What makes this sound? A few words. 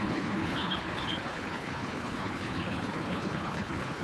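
ambience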